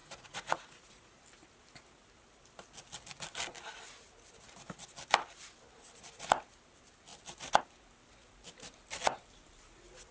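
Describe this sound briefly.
A large kitchen knife cutting through a pineapple's rind and flesh.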